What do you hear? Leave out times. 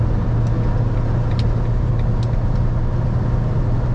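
Inside the cabin of a 2013 Fiat Ducato van at high autobahn speed: its 2.3-litre Multijet turbodiesel makes a steady low drone under heavy wind and road noise as the van slowly gains speed.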